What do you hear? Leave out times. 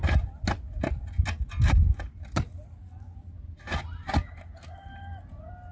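Irregular sharp knocks and taps, with domestic chickens clucking now and then and occasional low rumbles.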